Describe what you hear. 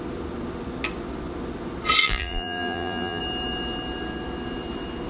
Sound of a metal utensil being quickly drawn across a hard surface and allowed to ring. Could be used as a sword glint kind of sound.